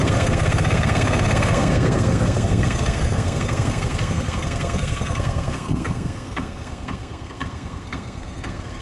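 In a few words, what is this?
vehicle engine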